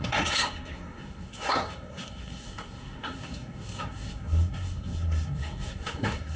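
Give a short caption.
Seized steel seatpost being twisted and pulled in a steel bicycle frame: rubbing and scraping with scattered sharp clicks and knocks, a few of them louder.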